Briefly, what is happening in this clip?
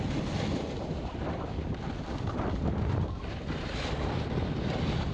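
Loud wind buffeting an action camera's microphone during a fast snowboard run. Under it.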